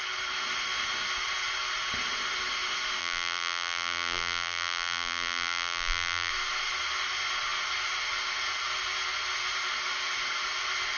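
Electric motors of a Mould King 17007 brick-built Liebherr LTM 11200 crane model running steadily with a high whine as they drive the telescopic main boom out, running smoothly. A short low thump comes about six seconds in.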